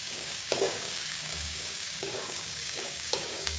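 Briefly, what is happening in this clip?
Shallots and sliced chillies sizzling steadily in hot oil in a nonstick wok, being stir-fried with a wooden spatula that scrapes and knocks against the pan a few times.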